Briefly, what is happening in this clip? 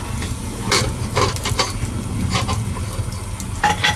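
Wood fire crackling in a stone hearth, with scattered clicks throughout.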